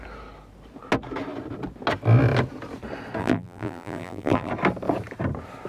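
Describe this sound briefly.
Plastic dashboard trim panel being prised up with a plastic trim tool: scraping and rustling.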